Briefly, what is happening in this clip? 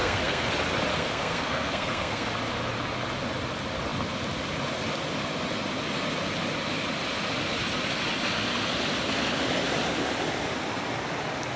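Cars driving one after another through deep floodwater on a paved street, tyres splashing and hissing through the water.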